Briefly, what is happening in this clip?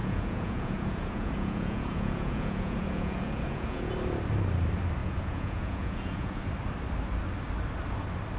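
Busy intersection traffic heard from above: a steady rumble of car and motor-scooter engines and tyres passing.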